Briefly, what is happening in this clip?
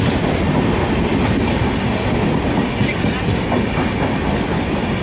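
Indian Railways express hauled by a WAP-7 electric locomotive passing through the station at speed.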